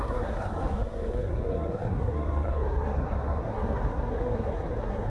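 Wind buffeting a helmet-mounted microphone on a moving motorcycle: a steady low rumble and rush that buries the engine and road noise. The rider says the wind noise is still getting through despite moving the mic.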